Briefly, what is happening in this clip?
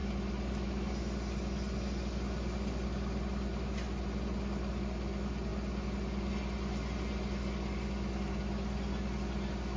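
Fishing vessel's engine running steadily: a loud, constant deep hum that does not change.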